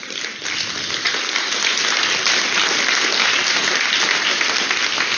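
Audience applauding, the clapping building up over the first couple of seconds and then holding steady.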